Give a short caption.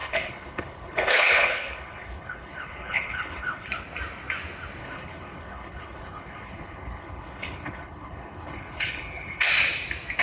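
Rope and metal rigging hardware being handled as rope is fed through pulleys and into a progress capture device.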